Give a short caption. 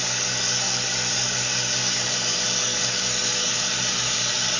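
Belt grinder's electric motor starting up and running steadily with a low hum, while a steel kitchen knife blade is held against its non-woven abrasive belt; the grinding noise changes several times as the blade is worked.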